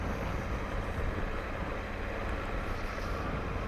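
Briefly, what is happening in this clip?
Honda Africa Twin's 1084cc parallel-twin engine running at low road speed, a steady low rumble, with tyre and road noise from the rough dirt road.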